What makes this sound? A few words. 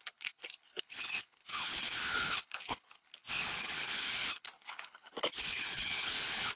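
cordless drill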